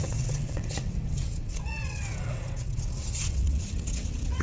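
A kitten mewing twice: a thin high mew that falls in pitch about two seconds in, and a shorter mew near the end.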